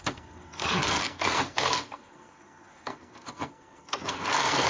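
Cordless power driver running in short bursts of under a second each, about three of them with a fourth starting at the end, as it drives the factory screws that hold the license plate and backup camera bracket; a few light clicks fall between the bursts.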